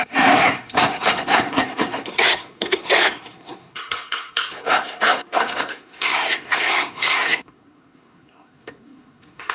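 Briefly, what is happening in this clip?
Small hand plane shaving beech wood in a series of short, rasping strokes.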